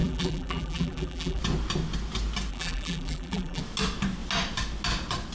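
A cooking utensil clicking and knocking irregularly against a pan on the stovetop, with a few louder taps in the second half.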